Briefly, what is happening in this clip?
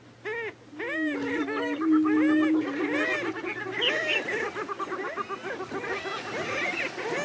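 Prairie chickens calling on a lek: quick, repeated cackling and whooping notes overlap throughout.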